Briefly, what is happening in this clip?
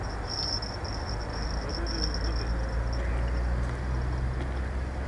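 Outdoor background.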